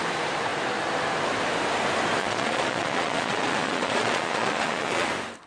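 Steady, loud rushing noise, even across low and high pitches, that cuts off abruptly about five and a half seconds in.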